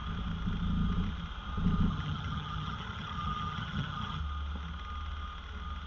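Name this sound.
truck engine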